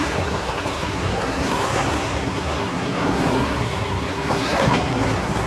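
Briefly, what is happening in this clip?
Small, gentle waves of the Gulf of Mexico lapping and washing onto a sandy beach.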